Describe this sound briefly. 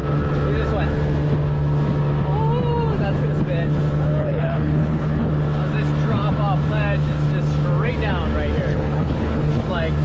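Outboard motor of a small open boat running steadily at speed, with wind and water rushing past.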